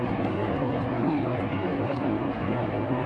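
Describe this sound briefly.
Steady road and engine noise inside the cabin of a moving car, with faint scattered ticks over it.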